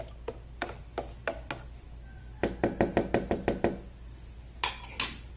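A metal spoon stirring nutrient solution in a plastic pitcher, its bowl clicking against the pitcher's sides in quick regular knocks that speed up about two and a half seconds in. Two louder knocks follow about four and a half seconds in.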